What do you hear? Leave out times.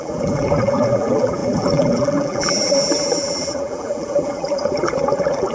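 Underwater sound of a scuba diver breathing through a regulator.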